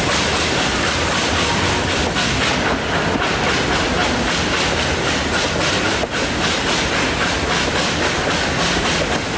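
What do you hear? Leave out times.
Steam-hauled heritage passenger train on the move: a steady rumble of the carriages with the wheels clicking over the rail joints.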